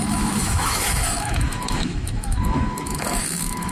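Fishing reel being wound in, with small mechanical clicks and one sharp click about two seconds in, over a low wind rumble on the microphone.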